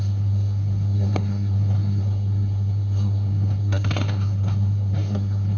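Pages of a printed catalogue being turned by hand: short paper flicks and rustles, with a louder crinkling flurry about three and a half seconds in, over a steady low hum.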